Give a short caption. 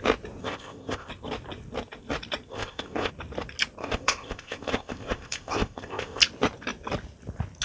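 A person chewing and crunching food, heard as a dense run of small crunches and wet mouth clicks.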